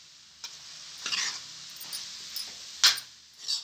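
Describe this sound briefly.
A metal spoon stirring and scraping soaked poha around a kadhai, with repeated clinks and knocks against the pan over a light sizzle of frying.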